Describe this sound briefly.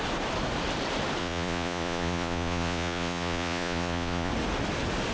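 Rough seas: the steady rush of breaking waves and churning water, with wind buffeting the microphone.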